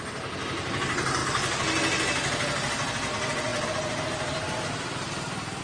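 A child's battery-powered ride-on toy car's electric drive motor and gearbox running with a steady whir.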